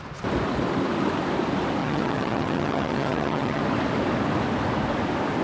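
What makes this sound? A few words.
creek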